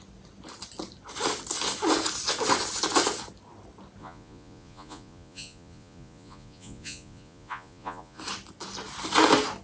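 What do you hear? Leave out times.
A person slurping and chewing instant noodles.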